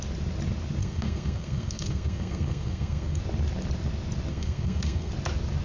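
Wood fire crackling faintly in a fireplace, with a few sharp pops. The loudest pops come about five seconds in.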